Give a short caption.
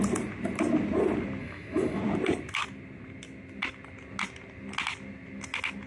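Scattered sharp clicks and taps of small plastic and metal parts as the grip panel of a Marines SP02 airsoft pistol is fitted and screwed down with a small screwdriver.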